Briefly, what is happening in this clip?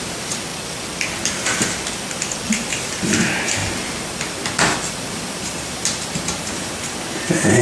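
Light, scattered clicks and taps of small carbon-fibre and plastic RC helicopter frame parts being handled and fitted together by hand.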